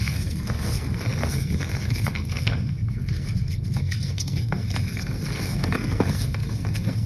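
Hands working loose Comet scouring powder: soft pattering as the powder falls from the fingers, and small scattered crunches as caked lumps and a pressed slab are handled and pressed into it. A low steady hum runs underneath.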